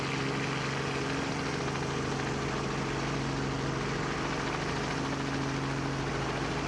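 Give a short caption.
A loud, steady engine drone with a rushing hiss of wind and water over it.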